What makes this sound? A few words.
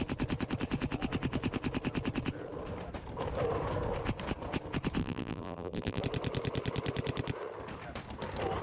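paintball marker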